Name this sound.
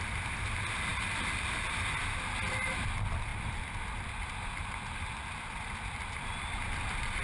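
wind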